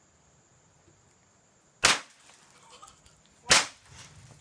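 Two sharp knocks about a second and a half apart.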